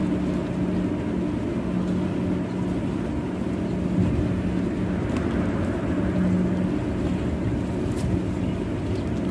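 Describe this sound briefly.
A steady low engine drone, its hum swelling and easing slightly.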